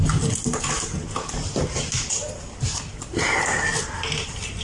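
Homemade slime being kneaded and stretched by hand: a run of faint wet clicks and pops, with a brief squeak a little past halfway.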